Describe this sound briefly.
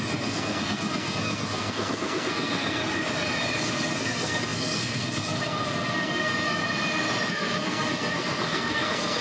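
Double-stack container train's well cars rolling steadily past: a loud continuous rumble and clatter of steel wheels on rail, with a steady high ringing squeal from the wheels.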